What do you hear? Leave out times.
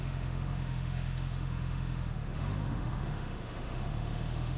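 Honda CB650R inline-four engine running steadily at low revs while the bike rolls slowly.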